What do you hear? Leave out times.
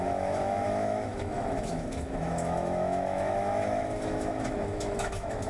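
Toyota 86 race car's 2.0-litre flat-four engine heard from inside the cabin, accelerating hard through the gears: the revs climb and drop back at each shift, over and over. Scattered sharp clicks and rattles run through it.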